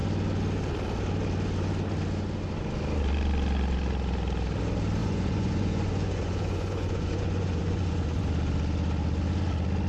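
Honda Africa Twin's 1084 cc parallel-twin engine running steadily at low road speed on dirt, its note shifting in pitch a few times as the revs change.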